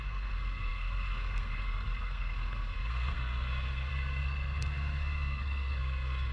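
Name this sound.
engine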